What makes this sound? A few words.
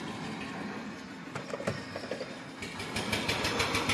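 engine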